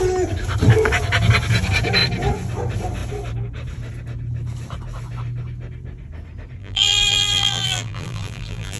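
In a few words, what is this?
dog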